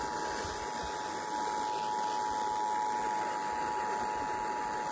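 Emergency Alert System two-tone attention signal (853 and 960 Hz sounding together) playing steadily from a Sangean FM radio's speaker over a background hiss. It is the alert tone that announces an emergency message, here a severe thunderstorm warning.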